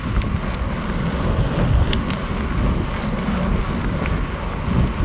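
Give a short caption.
Wind buffeting the microphone of a camera on a moving bicycle, over the rumble of tyres rolling on an asphalt path, with a few faint ticks.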